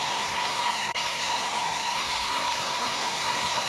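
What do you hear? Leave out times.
Hand-held hair dryer running steadily: an even rushing hiss with a steady high-pitched whine.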